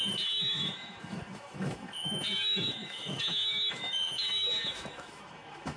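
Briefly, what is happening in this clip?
Fire alarm sounding.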